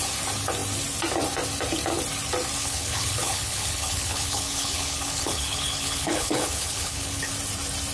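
Sliced onions and goat meat sizzling in hot oil in a pressure cooker pan while being stirred with a wooden spatula, which scrapes and knocks against the pot. A run of light knocks comes early, and two sharper, louder knocks about six seconds in.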